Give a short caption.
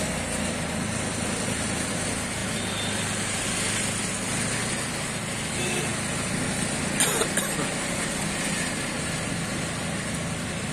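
Auto-rickshaw engine running steadily under way, with road noise, heard from inside the open passenger cabin.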